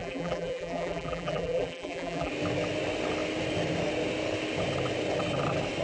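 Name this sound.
hand mixer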